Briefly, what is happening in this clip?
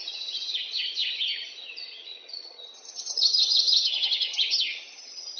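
Birdsong.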